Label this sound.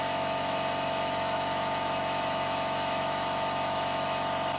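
motor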